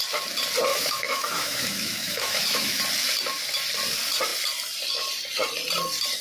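Chopped onions sizzling in hot oil in a pressure cooker, stirred briskly with a metal spoon that scrapes the pot in quick, repeated strokes over a steady frying hiss. The onions have just gone into oil tempered with whole spices.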